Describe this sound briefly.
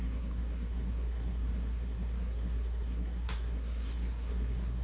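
A steady low mechanical hum.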